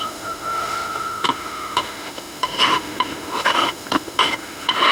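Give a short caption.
Ladle stirring a cooking pot over a wood fire, giving irregular sharp clicks and knocks against the pot.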